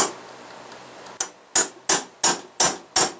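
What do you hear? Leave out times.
Hammer striking a pin punch to drive the roll pin out of a Tremec T56 transmission's shift lever: sharp metal-on-metal taps.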